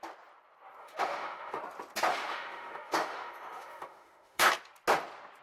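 Gunshots at a shooting range from a .38 revolver and other guns on the firing line: several sharp shots at uneven spacing, each with a short ringing tail. The two loudest come about half a second apart around four and a half seconds in.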